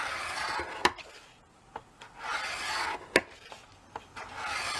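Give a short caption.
A scoring stylus drawn again and again through cardstock along the grooves of a scoring board.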